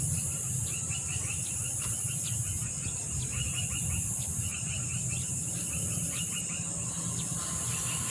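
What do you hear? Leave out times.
Insect chorus: a steady high-pitched hum with a pulsing buzz above it, and repeated trains of rapid chirps, over a low steady rumble.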